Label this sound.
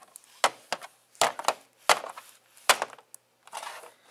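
toy figures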